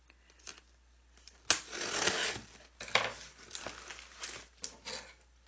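Packing tape being cut and torn open on a cardboard shipping box, with the cardboard flaps crinkling as they are pulled apart. There is a sharp snap just under one and a half seconds in, followed by about half a second of ripping, and another snap about a second later.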